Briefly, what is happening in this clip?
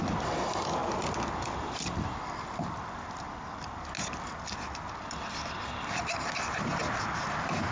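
Boning knife cutting and scraping around the hip joint of a snapping turtle carcass.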